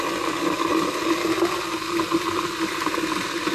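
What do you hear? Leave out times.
Glass electric kettle heating ice-cold water from melted ice.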